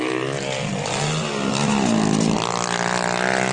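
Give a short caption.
Small motorcycle engines of homemade trail bikes running and revving up and down as they ride across a rice field, some laden with sacks of unhusked rice.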